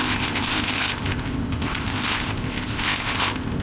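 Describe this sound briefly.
Stiff pink butcher paper crinkling and rustling in irregular crackly bursts as it is torn off the roll and folded tightly around a brisket.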